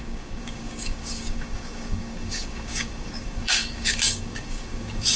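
Picture flash cards being handled and sorted by hand: a string of faint, short card scrapes and clicks.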